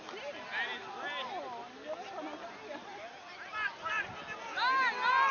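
People shouting and calling out indistinctly, with two long, high yells near the end.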